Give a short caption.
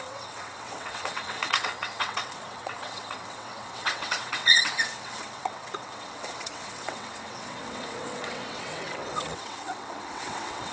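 Four-week-old Dalmatian puppies at play.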